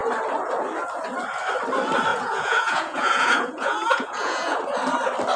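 A flock of Kadaknath chickens clucking and calling over one another without a break, many birds at once.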